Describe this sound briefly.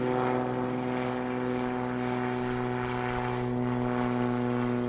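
Cessna T206H Turbo Stationair amphibian's turbocharged six-cylinder engine and three-blade propeller going up to full takeoff power, rising in pitch in the first moment.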